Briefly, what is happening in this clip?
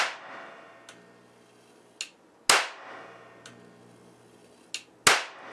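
A 6400 V, 70 µF capacitor bank discharging into an old CRT monitor circuit board.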